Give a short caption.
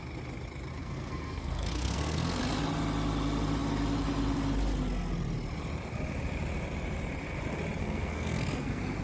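Farm tractor diesel engines running while hydraulic tipping trolleys are raised to dump rocky soil.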